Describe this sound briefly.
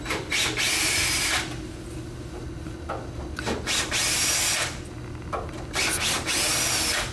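Cordless drill/driver backing out the 1-inch wood screws that hold a multi-point door lock in place.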